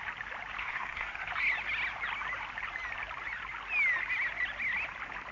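Birds chirping: short high chirps repeating over a soft background hiss, with louder runs of chirps about one and a half and three and a half seconds in.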